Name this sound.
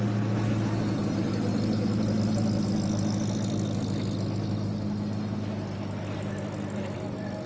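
car engine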